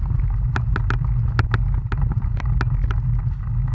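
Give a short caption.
Steady low wind rumble buffeting the microphone of a camera carried on a moving bicycle, with scattered sharp clicks and rattles here and there.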